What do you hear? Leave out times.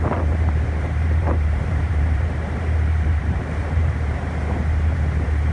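Boat engine running with a steady low drone under wind and water noise.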